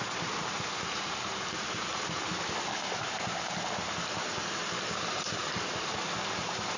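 Thattai (flat rice-flour crisps) deep-frying in hot oil in a kadai: a steady crackling sizzle of oil bubbling around them, with one slightly louder tick about five and a half seconds in.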